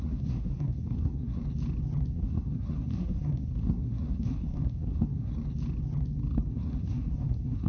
Sound effects > Animals
A cat purring. Looped.